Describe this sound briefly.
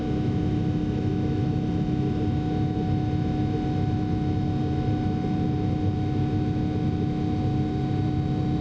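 Airliner's large high-bypass turbofan engine at climb thrust, heard inside the cabin from a seat beside it: a steady, loud drone with a constant low hum note and a fainter high whine over it.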